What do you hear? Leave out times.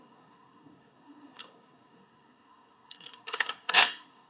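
Small metallic clicks and taps from a three-position rotary power switch and its metal knob being handled.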